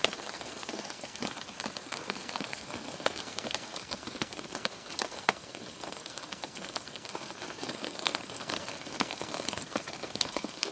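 Heavy rain pouring down, heard from under a camp shelter: a steady hiss dotted with many sharp individual drop hits.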